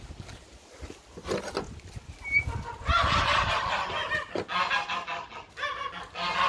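A flock of geese honking and cackling, in two long bouts from about three seconds in, after a couple of short knocks.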